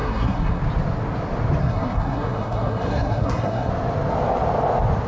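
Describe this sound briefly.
Alpine coaster cart rolling along its steel rail track.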